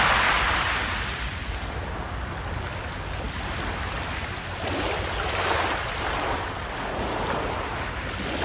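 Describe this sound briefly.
Small sea waves breaking and washing up a pebble beach.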